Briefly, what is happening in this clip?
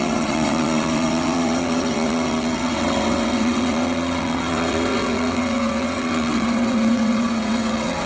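The engine of a walk-behind double-drum roller running steadily at a constant speed while the machine is walked back and forth compacting soil.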